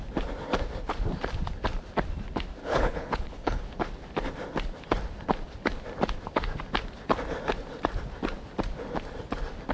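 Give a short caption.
A runner's footsteps on a packed dirt and gravel trail, landing in a steady, even rhythm.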